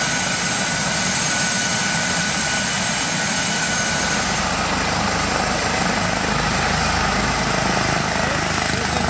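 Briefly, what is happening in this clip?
Airbus H145M military helicopter running on the ground with its twin turboshaft engines whining and main rotor turning, spooling up to flight power.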